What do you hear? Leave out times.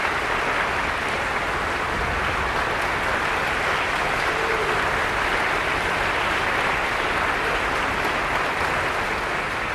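The last low string-orchestra notes die away.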